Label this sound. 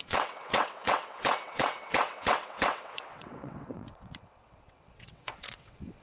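revolver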